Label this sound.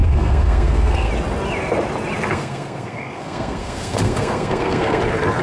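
mountain bike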